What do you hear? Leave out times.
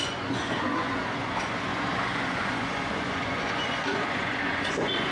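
Steady hum of road traffic, with a few sharp clinks and knocks of stainless-steel lids and plates being lifted and set down.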